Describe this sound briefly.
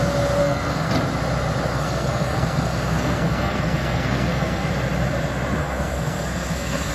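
JCB tracked hydraulic excavator running steadily while digging a trench, its engine a continuous low hum with a higher steady tone that comes and goes.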